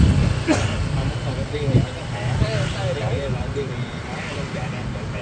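Street traffic heard from an open vehicle: a close-passing engine's low rumble is loudest at the start, then steady motorbike and traffic noise, with people talking and laughing over it.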